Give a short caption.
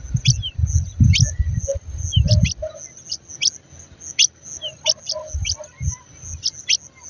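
Pipit nestlings begging.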